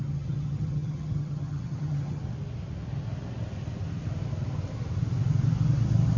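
Steady low outdoor rumble with a faint haze above it, swelling louder for the last second and a half.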